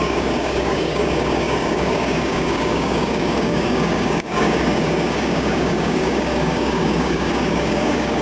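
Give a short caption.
Steady drone of heavy machinery running, with a constant whining tone over it.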